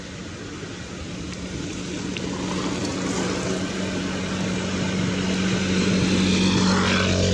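A passing engine: a steady low drone that swells over several seconds, is loudest about six and a half seconds in, then begins to fade.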